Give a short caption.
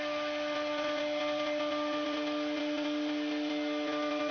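CNC router spindle carving a wooden door panel: a steady high whine from the spindle over the rasp of the bit cutting wood.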